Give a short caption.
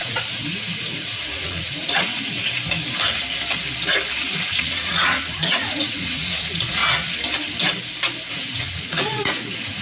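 Beef skin, onions and ginger sizzling in a metal wok.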